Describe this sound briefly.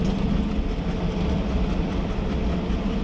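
Chevrolet K5 Blazer's engine running steadily at low speed while the truck crawls down a rocky dirt trail, with occasional sharp clicks and rattles over the rumble.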